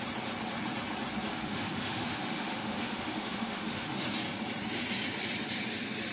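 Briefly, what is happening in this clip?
Waste-textile cutting machine with twisted rotary blades running while shredding old clothes.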